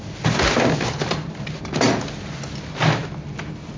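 A leather bag being handled and lifted from a desk: rustling with three short sharp clicks, about a second apart.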